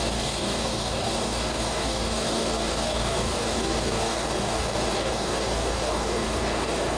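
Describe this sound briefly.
Small gasoline engine of a Harbor Freight bandsaw sawmill running steadily at an even speed.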